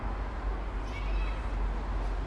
Na Slupi, children play ground
Children playing in the snow at the playground leisure time center opposite to the hospital of Saint Alzbeta.